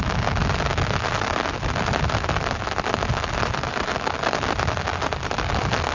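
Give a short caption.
Steady rain falling.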